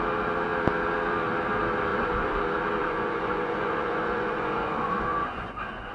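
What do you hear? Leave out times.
Jawa 50 racing moped's small two-stroke single-cylinder engine held at steady high revs under the rider, with wind rumble on the microphone.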